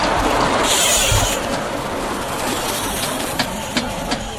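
A pack of BMX bikes riding past close through a paved turn: tyre noise on the asphalt swells to a loud hiss about a second in, then eases off, with a few sharp clicks near the end.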